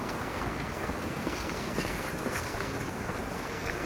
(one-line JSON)
{"title": "Böckhstraße, Berlin, Deutschland - Soundwalk Böckhstrasse", "date": "2018-02-09 15:30:00", "description": "Soundwalk: Along Böckhstrasse until Schönleinstrasse\nFriday afternoon, sunny (0° - 3° degree)\nEntlang der Böckhstrasse bis Schönleinstrasse\nFreitag Nachmittag, sonnig (0° - 3° Grad)\nRecorder / Aufnahmegerät: Zoom H2n\nMikrophones: Soundman OKM II Klassik solo", "latitude": "52.49", "longitude": "13.42", "altitude": "37", "timezone": "Europe/Berlin"}